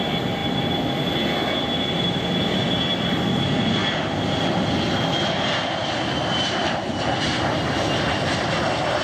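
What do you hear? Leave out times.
Boeing 737-300's CFM56-3 turbofan engines at takeoff power.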